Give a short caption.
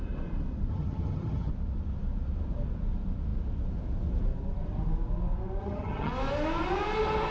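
Car driving slowly, a steady low engine and road rumble with its engine note drifting up and down.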